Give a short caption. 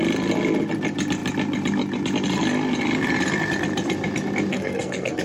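Two Yamaha two-stroke single-cylinder motorcycles, an RX100 and an RX135, running while being ridden, with a rapid stream of exhaust pulses.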